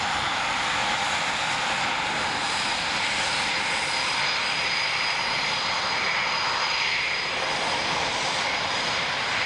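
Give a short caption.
Eurofighter Typhoon's twin EJ200 jet engines running as the fighter taxis: a steady high-pitched whine over a continuous rushing noise.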